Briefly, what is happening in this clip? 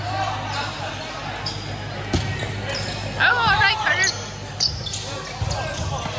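A volleyball is struck several times during a rally, from the serve through passes, sets and hits. Each contact is a sharp smack that echoes around a large gym hall, and players shout in between.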